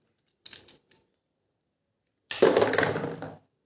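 Metal and plastic Beyblade parts clicking and clattering as a Twisted Tempo is taken apart by hand: two faint clicks about a second in, then about a second of louder clatter.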